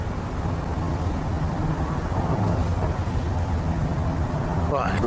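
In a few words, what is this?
dog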